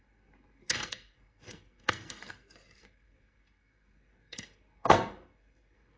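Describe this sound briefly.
Scattered plastic clicks, snaps and knocks as a rusty scale model VW T1 bus is taken apart by hand, its body worked loose from the plastic chassis.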